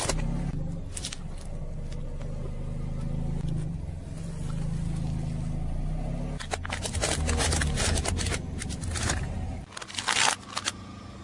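A car's engine running at low speed as its tyre rolls slowly over objects on asphalt, with crackling crunches as they are crushed, a long run of them about six to eight seconds in. Near the end the engine sound drops out and a few sharp cracks follow.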